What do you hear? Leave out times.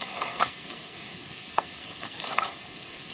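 Tip of a freshly hardened, untempered steel knife blade scraped across a glass bottle in a few short strokes.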